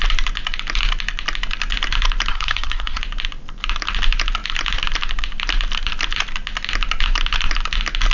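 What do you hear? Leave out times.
Fast, continuous typing on a Tofu60 custom 60% mechanical keyboard with lubed Akko CS Radiant Red linear switches, PBT keycaps and an aluminium plate, its PCB tape-modded and foamed.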